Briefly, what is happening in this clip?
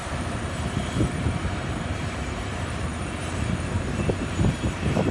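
F-16 fighter jet's engine noise during a slow, nose-high flypast.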